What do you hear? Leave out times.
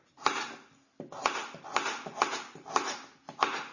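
A kitchen knife cutting raw butternut squash into small cubes on a cutting board.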